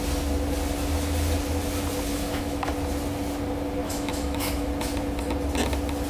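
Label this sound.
gas meter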